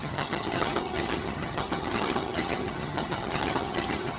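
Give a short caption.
JR East E233-0 series electric train running past.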